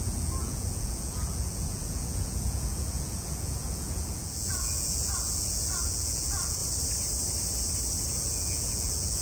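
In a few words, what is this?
cicada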